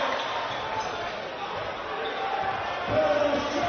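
Crowd voices and shouting in a packed, echoing gym, with a basketball bouncing on the court: a few dribbles about three seconds in and near the end.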